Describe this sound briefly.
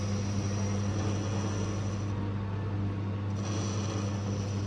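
Metal lathe running steadily with a deep, even motor hum as it turns the back of a Shimano 11-speed cassette, taking about 1.8 mm off so the cassette fits a 10-speed freehub.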